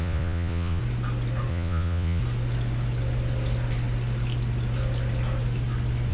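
Reef aquarium running: a steady low pump hum with water trickling and dripping.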